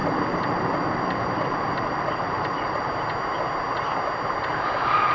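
Steady road noise of a moving car, with a single short click near the end.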